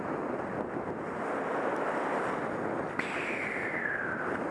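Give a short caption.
Surf washing over a rocky shoreline, with wind buffeting the microphone.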